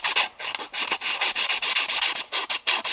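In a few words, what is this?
sandpaper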